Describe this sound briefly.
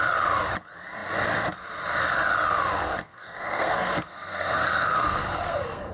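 Mitsubishi 12-tooth starter motor bench-tested on direct battery power, switched on several times in a row. Each run starts with a sharp solenoid click and a whir that swells as the motor spins up, with its pinion thrown out and spinning free. The sound is the sign of a slipping pinion (bendix), not a solenoid fault.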